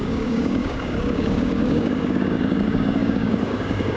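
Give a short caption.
Dirt bike engine under way on a trail.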